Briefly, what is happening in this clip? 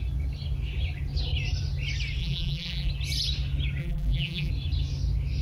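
Small birds chirping and calling again and again, over a faint steady low hum.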